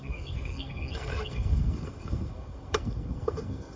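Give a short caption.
Honeybees buzzing over an open hive, a steady low hum throughout.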